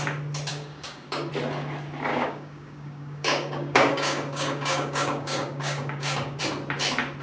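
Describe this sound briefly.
Light knocks.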